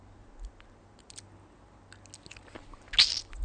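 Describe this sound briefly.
Close-miked wet mouth sounds of a hard-candy lollipop being licked and sucked: scattered lip smacks and tongue clicks.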